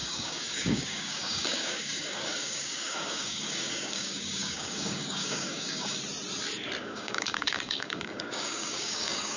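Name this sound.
spray can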